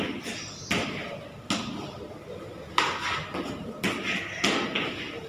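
Chalk tapping on a chalkboard as single digits are written, a sharp tap roughly once a second.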